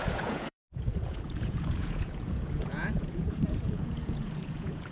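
Shallow seawater sloshing and splashing, with wind buffeting the microphone. The sound cuts out completely for a moment just under a second in.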